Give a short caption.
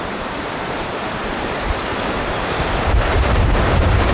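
Wind buffeting the microphone over a steady wash of sea waves.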